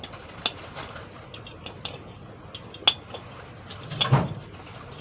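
A metal fork clinks and scrapes against a plate as spaghetti is twirled, with a handful of sharp clinks. The loudest clink comes just before three seconds in, and a heavier clatter about four seconds in.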